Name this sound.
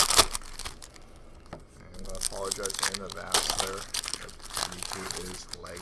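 card pack wrapper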